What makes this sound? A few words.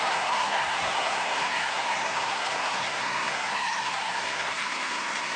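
applause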